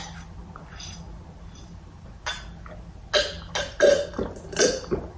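A person drinking juice from a glass close to the microphone, with gulping and swallowing sounds. There are a few soft ones at first, then a quick run of louder gulps in the second half.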